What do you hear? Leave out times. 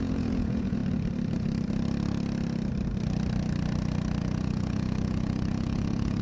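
Briggs & Stratton LO206 single-cylinder four-stroke kart engine running at racing speed, heard close on board.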